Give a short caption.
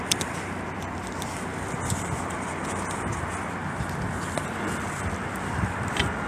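Steady outdoor background noise.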